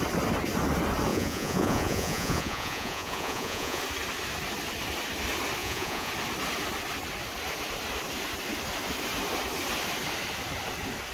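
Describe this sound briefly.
Sea waves breaking and washing up the shore, with wind buffeting the microphone.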